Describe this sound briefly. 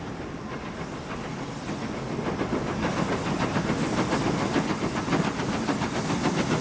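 Two steam whistle blasts from double-headed Caledonian Railway steam locomotives.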